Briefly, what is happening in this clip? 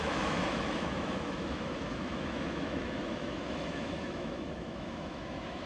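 Airbus A320-family airliner's twin jet engines running at high power down the runway: the noise swells as it nears, is loudest as it passes close by, and fades as it moves away, its engine tones dropping in pitch as it goes by.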